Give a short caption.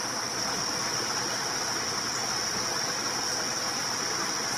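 Insects, likely crickets, trilling in one steady high continuous buzz, over an even rushing noise like a running stream, with faint short high chirps here and there.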